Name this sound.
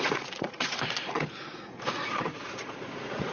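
diesel engine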